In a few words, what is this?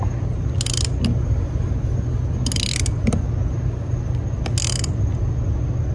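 ratchet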